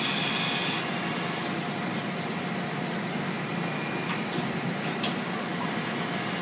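Willemin Macodel W408B five-axis CNC mill milling stainless steel under flood coolant: a steady hiss of spraying coolant and machine noise, with a high whine from the cut fading about half a second in. A few sharp ticks come near the middle.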